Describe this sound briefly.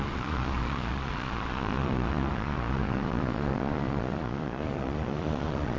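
Surf washing on a beach, mixed with wind buffeting the microphone.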